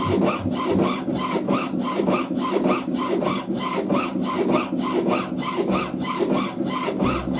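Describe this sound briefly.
Inkjet printer printing a sheet of stickers.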